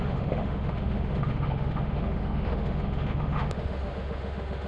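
Fishing boat's motor running steadily at trolling speed, with water splashing and gurgling along the hull. The hum changes slightly about three and a half seconds in.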